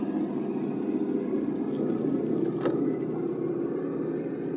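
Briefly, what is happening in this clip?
A 6x6 Unimog driving, its engine and running noise steady and slowly fading away.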